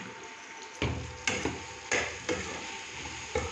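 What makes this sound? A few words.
stirring pan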